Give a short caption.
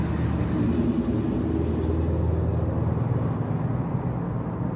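Road traffic.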